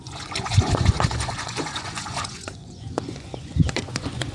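Hand squelching and sloshing in wet mud and muddy water while digging a crab out of its burrow, with many small scattered clicks and crackles.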